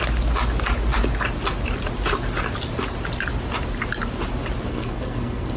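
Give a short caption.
Close-up eating sounds: chewing and crisp, crunchy bites of a pan-fried kimchi pancake, with short clicks scattered throughout.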